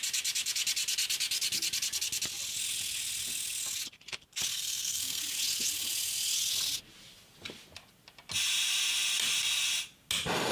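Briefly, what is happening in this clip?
A small steel blade rubbed back and forth on abrasive paper, a dry scratchy sanding sound in broken stretches.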